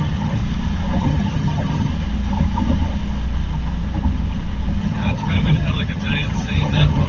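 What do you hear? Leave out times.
Motorboat engine running steadily at low speed, a continuous low hum.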